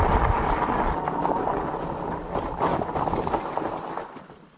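Fat tires of an electric bike rolling over a rough gravel trail, with knocks and rattles from the bike as it bumps over stones. The noise dies away near the end.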